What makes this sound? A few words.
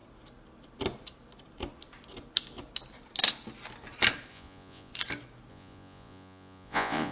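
handling clicks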